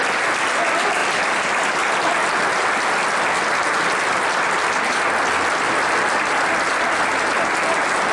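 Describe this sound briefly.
Audience applauding, dense and steady.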